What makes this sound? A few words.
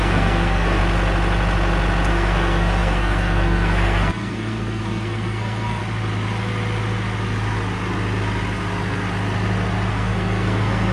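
tractor engine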